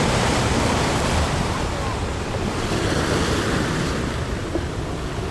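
Steady rushing of wind and lake water, with wind buffeting the microphone.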